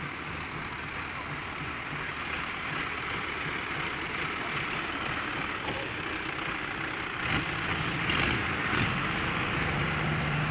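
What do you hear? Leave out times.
Mahindra Arjun 555 tractors' diesel engines running steadily.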